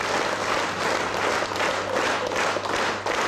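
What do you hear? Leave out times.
Theatre audience applauding.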